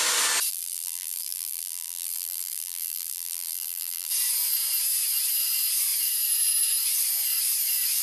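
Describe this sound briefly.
Vevor portable bandsaw running and cutting through 75 x 25 hot-rolled mild steel flat bar, a steady motor whine with the blade rasping.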